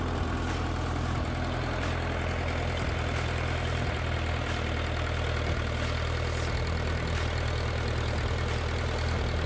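A 1960 International B275 tractor's four-cylinder diesel engine running steadily at low speed, heard close up from the driver's seat beside the exhaust stack.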